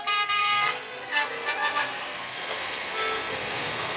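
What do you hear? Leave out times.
Vintage cars driving slowly past, their engine and tyre noise growing as a vintage Peugeot tourer approaches.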